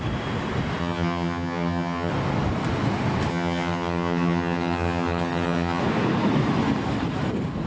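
Class 450 Desiro electric multiple unit running past at close range: a steady rumble of wheels on rail. The rumble grows heavier over the last few seconds and eases just before the end.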